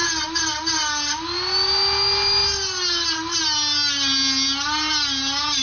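Dremel rotary tool running and cutting through the hard plastic mounting tabs of an LED fog light housing. Its high whine wavers in pitch as it cuts, climbing for a while about one and a half seconds in and then dropping back.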